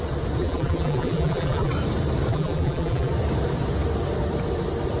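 Steady low rumble of a car's engine and road noise as heard inside the cabin while the car drives.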